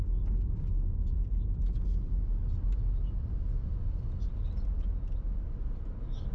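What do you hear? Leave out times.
Steady low rumble of a car's engine and tyres heard from inside the cabin while driving slowly, with a few faint clicks scattered through it.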